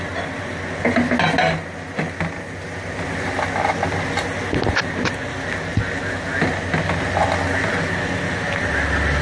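Sharp clinks and knocks of a utensil against a metal cooking pot as spices are put into the water and stirred, a cluster near one and a half seconds in and again about four and a half seconds in, over a steady bubbling hiss of water simmering in the pot.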